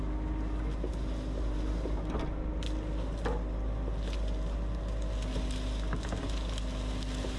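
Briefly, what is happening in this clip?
The diesel engine of a compact construction machine idling at a steady speed while it warms up to defrost its cab windows.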